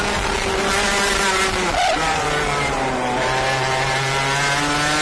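IAME KA100 kart's 100cc reed-valve two-stroke engine at racing revs: the pitch drops sharply about one and a half seconds in, as when lifting off for a corner, then climbs steadily back up as the kart accelerates.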